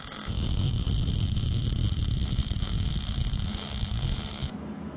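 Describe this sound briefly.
Wire-feed welder arc crackling steadily as a bead is laid on steel tabs of a car subframe.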